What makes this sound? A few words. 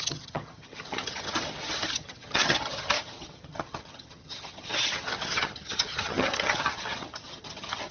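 plastic bag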